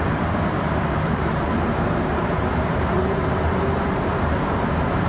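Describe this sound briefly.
Rubber-tyred Montreal Metro train running, heard from inside the car: a steady, even noise with a faint hum, as it passes the platform and enters the tunnel.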